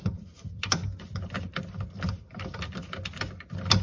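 Pop-up drain pivot nut being unscrewed by hand and the pivot rod worked loose from the drain tailpiece: a quick, irregular run of small clicks and rattles with low handling knocks.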